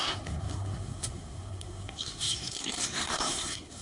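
Paper pages of a spiral-bound book being turned by hand: two soft swishes, one at the start and one about three seconds in.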